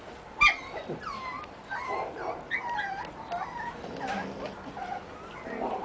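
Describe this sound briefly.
Dogs yipping and whining in high-pitched calls that rise and fall.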